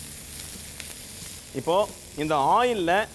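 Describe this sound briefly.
Ivy gourd (kovakkai) pieces sizzling steadily as they roast in hot oil in a steel pan.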